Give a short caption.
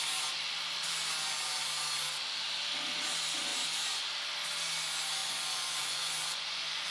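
Angle grinder grinding down welds on the Chevy C10's sheet-metal bed floor: a steady motor whine under the rasp of the disc on steel. The high hiss of the grind drops out briefly several times.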